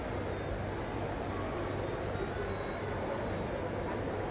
mannheim main station, hall
recorded june 29th, 2008.
part 1 of recording.
project: "hasenbrot - a private sound diary"